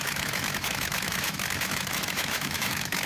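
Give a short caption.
Supercharged nitromethane-burning AA/Fuel Altered drag-race engines running steadily at idle.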